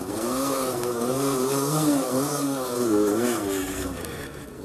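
Small motor vehicle engine running while ridden, its pitch swelling and dropping several times with the throttle, and getting quieter near the end.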